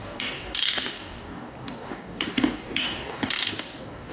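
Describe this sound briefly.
Hand ratchet and socket clicking in short back-and-forth strokes, tightening the bolts of a manual gearbox's rear cover.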